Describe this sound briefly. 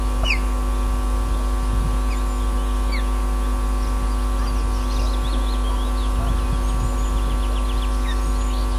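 Steady electrical mains hum, with faint high bird chirps and short trills now and then.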